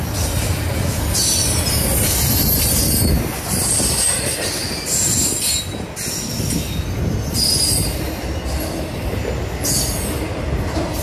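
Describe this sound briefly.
Norfolk Southern intermodal freight train's container and trailer cars rolling past: a continuous low rumble of steel wheels on the rails.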